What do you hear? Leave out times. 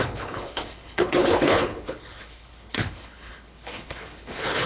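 Irregular clatter, knocks and rustling as plastic storage baskets and other clutter are picked up and moved about.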